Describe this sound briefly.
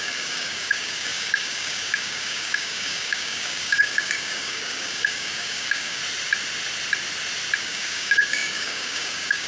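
Samsung Spinpoint F3 EcoGreen HD203WI 2TB hard drive, running with its cover open: a few sharp clicks and a brief rising whine come first.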